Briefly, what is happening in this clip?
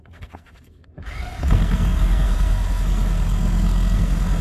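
Cordless drill spinning a rubber adhesive-eraser wheel against a truck's painted door panel, stripping off pinstripe decal.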